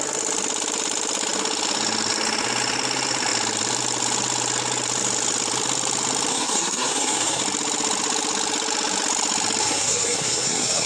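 Small outboard motor running steadily at trolling speed, pushing the boat along.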